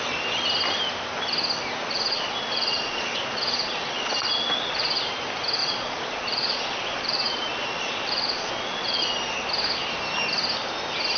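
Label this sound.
outdoor ambience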